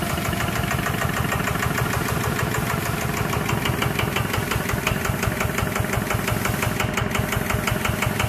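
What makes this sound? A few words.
diesel engine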